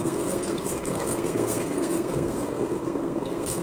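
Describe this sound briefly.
Saint Bernard licking ice cream from a small cup held to its mouth: faint wet lapping and smacking clicks over a low steady hum.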